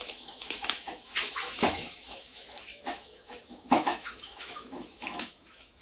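Kittens eating dry kibble from bowls: faint, irregular crunching and chewing clicks.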